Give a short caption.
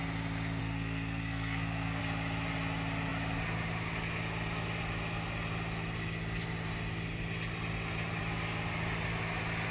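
Hot-water high-pressure washer working at about 250 bar: a steady motor-and-pump hum under the hiss of the water jet blasting a brick wall.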